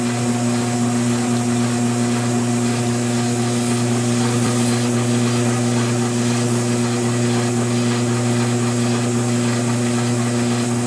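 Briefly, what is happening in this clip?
Electric potter's wheel motor running at a steady speed, a constant hum.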